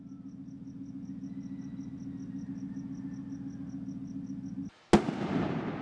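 A steady low hum, pulsing with a faint high tick about five times a second, cuts off abruptly. A moment later a single loud firework bang goes off, and its rush of noise fades over about a second before cutting off.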